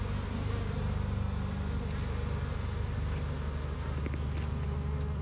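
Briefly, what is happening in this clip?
Native Asian honeybees (Apis cerana) buzzing, a steady low drone.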